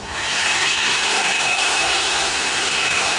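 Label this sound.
hair dryer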